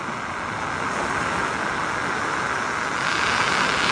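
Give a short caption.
Sea surf washing onto a sandy beach.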